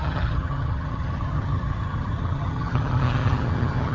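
BMW R1200GS boxer-twin engine idling steadily at low revs, slightly louder from about two and a half seconds in.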